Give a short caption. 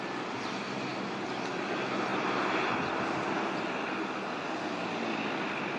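Jet engines of a Boeing 767-200 freighter running at low power as it slows and taxis off the runway after a rejected takeoff: a steady jet rumble.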